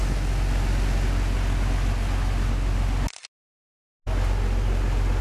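Passenger ferry's engine droning with a steady low hum, under a loud rushing noise of churning wake water and wind on the open stern deck. The sound cuts out completely for about a second just past halfway, then comes back unchanged.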